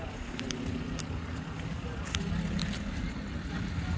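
Plymouth muscle car's V8 idling with a steady, low rumble, with voices in the background.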